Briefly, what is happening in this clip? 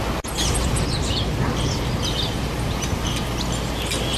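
Many small birds chirping and calling in short, scattered notes over a steady background of outdoor noise.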